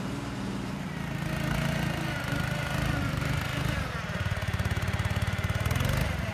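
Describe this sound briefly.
The 6.5 hp petrol engine of a homemade mini tractor, converted from a rotary tiller, running steadily as the tractor is driven.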